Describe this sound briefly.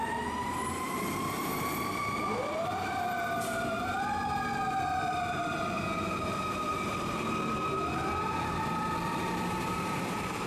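Fire truck sirens as two fire apparatus respond.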